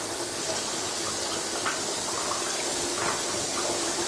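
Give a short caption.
Coconut-milk curry simmering gently in a wok, a faint steady bubbling, with occasional soft clicks and scrapes of a silicone spatula stirring through it.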